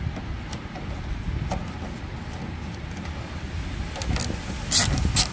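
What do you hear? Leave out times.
Socket ratchet wrench turning 10 mm nuts on a small engine: a few faint clicks.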